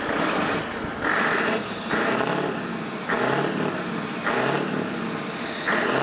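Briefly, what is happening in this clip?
Scania 143M 450's V8 diesel being revved in repeated short blips.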